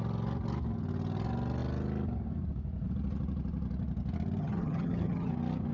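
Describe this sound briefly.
Polaris Sportsman 850 High Lifter ATV engine running hard through mud and water, the revs rising and falling with the throttle.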